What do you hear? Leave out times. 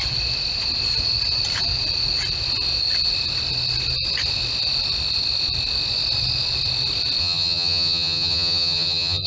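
Crickets singing in a steady, continuous high-pitched chorus over a low background rumble.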